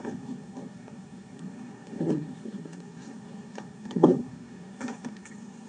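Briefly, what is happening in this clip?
Wooden spring clothespins clicking shut onto the edge of an acrylic ramp panel, with light clicks and taps of the plastic parts being handled.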